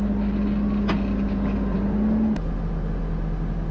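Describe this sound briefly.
Backhoe loader's diesel engine running steadily, its pitch stepping down and back up several times as the digging arm works, with a few sharp knocks.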